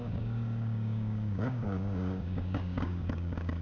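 Yamaha MT-09's three-cylinder engine running under throttle. About one and a half seconds in the throttle closes and the revs fall. From a little under three seconds in, a rapid string of crackles and pops comes from the exhaust on the overrun: the pop-and-bang effect of its remapped engine tune.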